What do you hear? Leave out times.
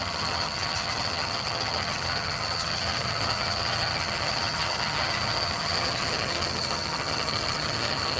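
Case IH 956XL tractor's six-cylinder diesel engine running steadily as it pulls a working Criap Midi-Baler 85 baler-wrapper.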